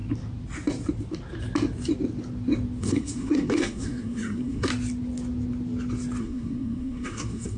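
Small clicks and knocks of a diesel fuel filter and its housing being handled and fitted together by hand, mostly in the first four seconds, over a steady low hum.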